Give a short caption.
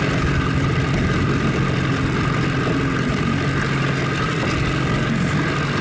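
An engine running steadily at an even pitch, a low drone that does not change.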